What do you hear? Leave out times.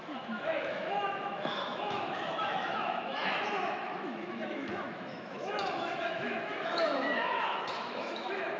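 Voices calling out in an echoing gymnasium, with a basketball bouncing on the hardwood floor and scattered sharp knocks.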